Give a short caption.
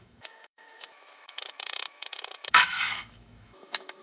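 Chef's knife cutting vegetables on a wooden cutting board: scattered knocks of the blade on the wood and short scraping strokes, in bursts spread through.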